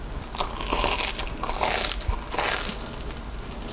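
Crisp crunching from biting and chewing a deep-fried corn dog coated in potato cubes, heard close to the microphone. There are several loud crunches about a second apart.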